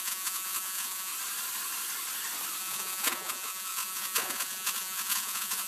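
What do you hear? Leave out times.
A machine running steadily with a fast mechanical rattling buzz that holds the same level throughout.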